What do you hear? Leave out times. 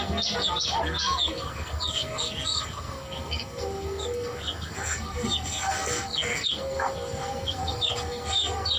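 Chickens clucking and chirping nearby.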